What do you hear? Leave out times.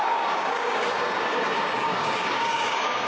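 Basketball game sound in an arena: crowd noise and voices, with the ball bouncing on the hardwood court.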